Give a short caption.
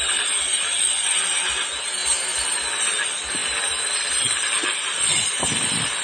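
Handheld electric angle grinder working on large ceramic floor tiles.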